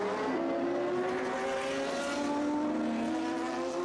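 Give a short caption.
Several race car engines accelerating past at once, among them a Corvette GT racer, their pitch climbing through the gears and dropping at each upshift.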